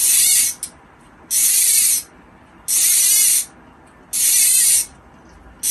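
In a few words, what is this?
fishing reel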